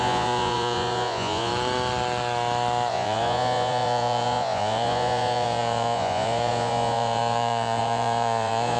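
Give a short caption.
Two-stroke chainsaw ripping lengthwise through a melinjo log at full throttle.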